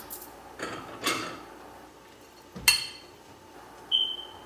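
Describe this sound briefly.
Kitchen handling noises: dishes being moved and a wooden cabinet door opened, with several sharp clacks and scrapes.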